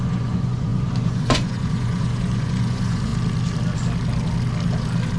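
Boat's outboard motor running steadily at low trolling speed, with an even low hum, and one short knock about one and a half seconds in.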